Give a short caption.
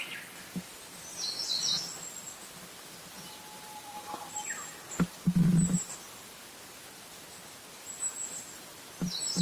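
Wild birds calling and singing in woodland.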